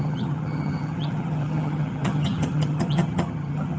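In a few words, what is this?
chick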